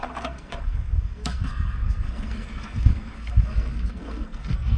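Kerosene running into a portable kerosene heater's fuel tank through a hand siphon pump, under a low, uneven rumble.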